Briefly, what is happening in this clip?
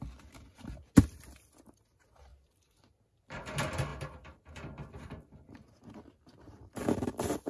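Footsteps crunching on packed snow and firewood logs knocking as they are moved and set down, in irregular bursts.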